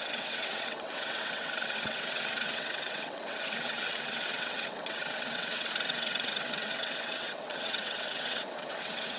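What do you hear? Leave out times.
A tool scraping the edge of a large wooden disc spinning on a wood lathe.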